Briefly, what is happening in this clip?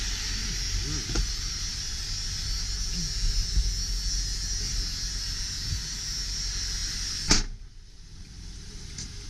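Ford 7.3L Power Stroke V8 turbo diesel idling.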